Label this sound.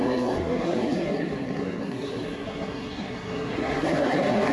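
roller coaster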